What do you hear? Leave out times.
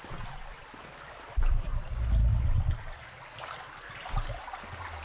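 A shallow stream running over rocks, a steady rush of water. It is broken by several low rumbling bursts on the microphone.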